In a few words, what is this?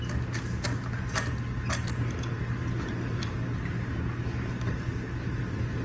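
metal latch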